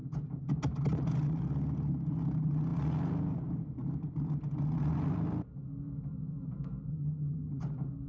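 Piston aircraft engine running with its propeller turning, much louder from about half a second in until it drops off abruptly about five and a half seconds in, then running on more quietly.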